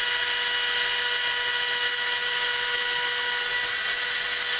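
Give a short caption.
CNC milling machine facing a raw bronze block with a 6 mm two-flute HSS end mill, taking a light 0.1 mm pass. It makes a steady whine with a high hiss from the cut, unchanging throughout.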